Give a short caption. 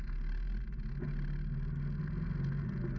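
Can-Am Maverick Trail 800 side-by-side's Rotax V-twin engine running under way, its pitch rising and falling with the throttle.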